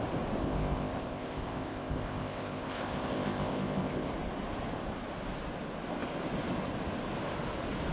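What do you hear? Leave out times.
Waves on a rough, windy sea, with wind buffeting the microphone in a low, rumbling noise that swells and eases.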